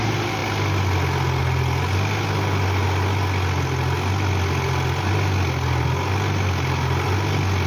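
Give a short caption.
Tractor diesel engine running steadily under heavy load, its trolley so fully loaded that the tractor's front wheels are lifted off the ground.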